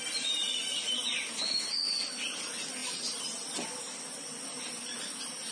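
Outdoor ambience: an insect trilling steadily on one high note, with a few short bird chirps in the first half and two faint knocks, about one and three seconds in.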